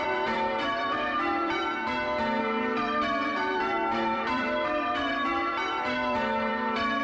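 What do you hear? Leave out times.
The front six (lightest) bells of a full-circle ring, swung on their wheels and rung in changes, heard close up in the bell chamber. It is a steady, unbroken stream of overlapping bell strikes at an even beat.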